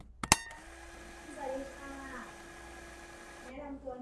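A sharp click about half a second in, then a steady hiss with a faint low hum and brief faint speech in the background; the hiss cuts off shortly before the end.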